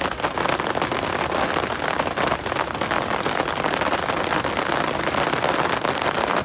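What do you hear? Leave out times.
Rapid-fire fireworks barrage.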